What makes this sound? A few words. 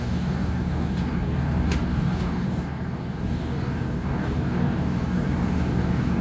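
sizzling meat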